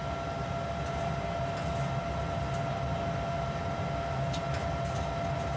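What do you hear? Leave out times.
Lennox SLP98UHV variable-capacity condensing gas furnace running at full fire: a steady low rumble of burner and moving air with a steady whine.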